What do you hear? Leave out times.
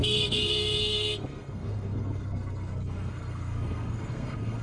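Motorcycle engine running steadily under way, with wind on the microphone.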